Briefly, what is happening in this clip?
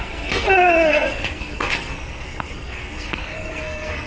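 Sharp knocks of a tennis ball on a court.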